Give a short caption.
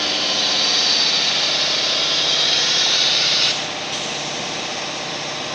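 CNC woodworking router machinery running.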